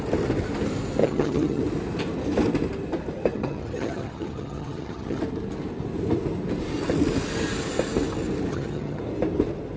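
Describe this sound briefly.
Indian Railways coaches rolling past close by: steady rumble of steel wheels on the rails with repeated clicks and clatter as the wheels cross rail joints.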